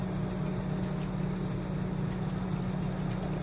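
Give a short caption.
An engine idling steadily, a low even hum that does not change.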